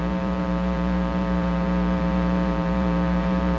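Steady electrical mains hum with many even overtones, unchanging throughout; no other sound stands out.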